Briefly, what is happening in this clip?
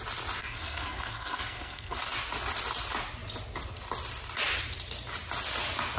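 Crinkly metallic plastic packaging being cut open with a blade and handled: a continuous irregular crackling rustle, broken by a few sharp clicks and snaps.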